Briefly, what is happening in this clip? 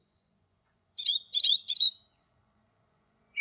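An oriental magpie-robin singing.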